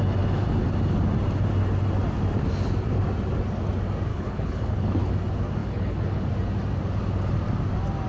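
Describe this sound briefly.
A steady low engine drone over general outdoor traffic noise.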